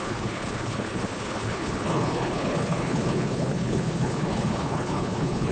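Steady jet aircraft noise on the tarmac: an even rushing with a faint whine, turning louder and lower about one and a half seconds in.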